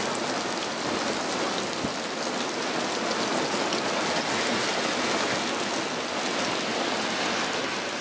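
Heavy rain coming down hard and steady on a flooded street, an even, unbroken hiss of the downpour.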